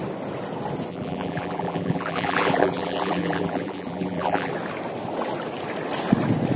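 Wind buffeting the microphone over shallow sea water, with water splashing and sloshing around wading legs. A louder surge of splashing comes about two and a half seconds in.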